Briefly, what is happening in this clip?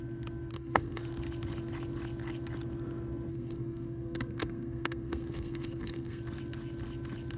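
Small irregular clicks and ticks of a precision screwdriver working the tiny screws out of an iPhone 7's loudspeaker assembly.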